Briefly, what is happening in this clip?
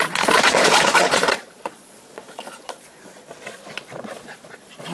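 Plastic bottle crackling and crunching as a small dog bites and shakes it.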